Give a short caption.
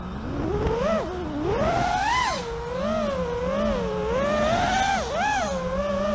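FPV quadcopter's brushless motors whining, the pitch rising and falling constantly with the throttle.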